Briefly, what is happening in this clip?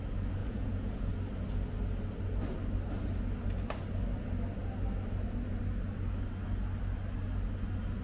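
Steady loud low rumble of running machinery, unchanging throughout, with a few faint clicks.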